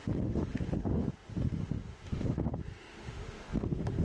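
Wind buffeting the microphone in irregular gusts. Near the end there is a single thump as a football is kicked in a penalty.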